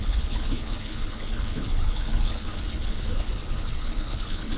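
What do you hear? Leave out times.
Water trickling and splashing in a boat's live bait well, over a steady low rumble.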